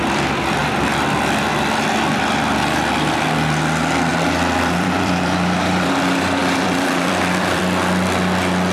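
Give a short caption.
Oliver tractor engine running hard and steady under full load as it drags a weight-transfer sled in an antique tractor pull.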